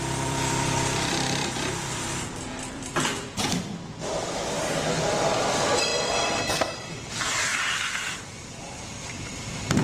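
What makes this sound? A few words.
sewing machine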